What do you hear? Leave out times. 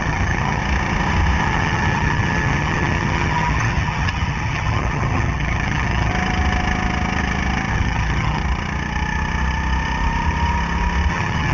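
Go-kart engine heard from on board, its pitch climbing several times as it accelerates and dropping back between, over a heavy low rumble.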